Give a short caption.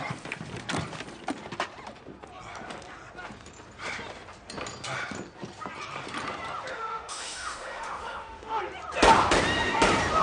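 Broken glass crunching and clattering in a run of short cracks as people climb out of a crashed helicopter and step through the shards.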